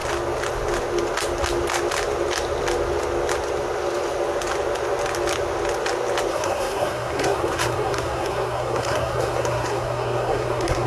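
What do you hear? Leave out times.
Plastic 3×3 speed cube being turned by hand.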